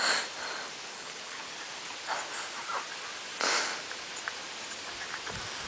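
Dalmatian sniffing at tomatoes on the ground: two strong sniffs about half a second in and about three and a half seconds in, with fainter sniffs between and a few low thumps near the end.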